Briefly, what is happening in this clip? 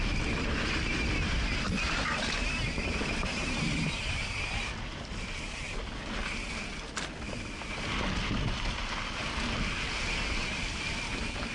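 Full-suspension mountain bike descending a dirt singletrack: wind rushing over the microphone and tyres rolling on dirt and leaves.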